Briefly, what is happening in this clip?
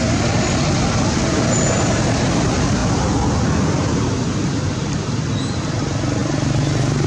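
Steady running of a motor vehicle engine.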